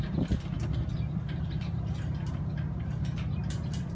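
Steady low outdoor city rumble with a few faint ticks.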